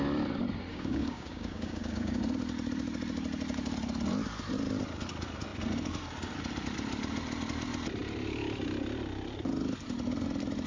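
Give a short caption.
Husqvarna hard-enduro dirt bike engine, its revs rising and falling over and over as the throttle is worked.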